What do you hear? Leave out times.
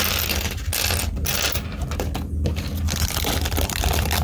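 Small plastic LEGO pieces clattering and clicking as they are handled, with plastic parts bags crinkling.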